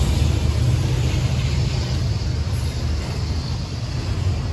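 Norfolk Southern double-stack freight train rolling past: a steady low rumble that eases off slightly as the trailing diesel locomotive goes by and the container well cars follow on the rails.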